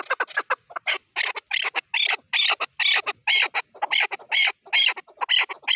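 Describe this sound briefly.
Chukar partridge calling.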